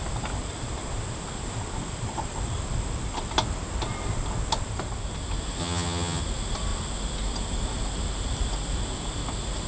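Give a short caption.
Steady high-pitched insect chirring, with a few light metallic clicks from steel head bolts being handled and threaded into an outboard's cylinder head.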